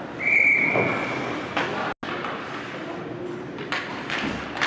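A referee's whistle blown once, a steady high note held for about a second, over a background of spectators' voices and scattered knocks from play.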